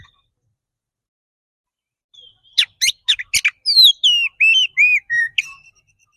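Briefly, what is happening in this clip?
Oriental magpie-robin singing in loud, clear whistled phrases.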